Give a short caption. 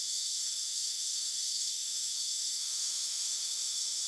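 Steady, high-pitched drone of an insect chorus in summer woodland, unchanging throughout.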